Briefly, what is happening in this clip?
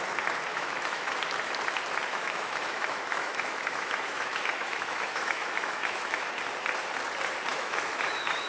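Audience applauding: a long, steady round of clapping from a seated crowd.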